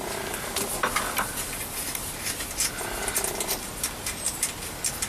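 Light, irregular metallic clicks and taps of a spanner working the nuts that hold a four-jaw chuck onto a lathe spindle, as the nuts are slackened off.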